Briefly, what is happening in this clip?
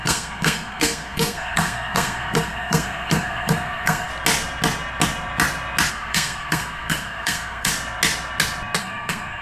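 Wooden paddle beating the clay wall of a large onggi jar.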